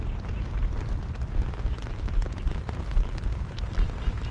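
Heavy rain falling: a steady hiss with frequent sharp ticks of single drops striking close by, over a low rumble.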